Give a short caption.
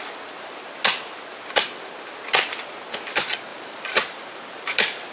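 Chopping wood with a hand tool.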